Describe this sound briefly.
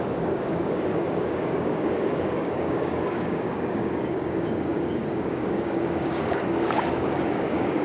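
Steady shoreline ambience: small waves washing at the water's edge, with a faint distant boat engine droning underneath.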